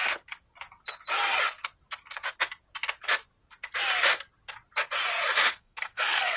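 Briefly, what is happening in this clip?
Metal hand tools working on a car engine, most likely a ratchet wrench turning bolts: short bursts of metallic clicking with pauses between them.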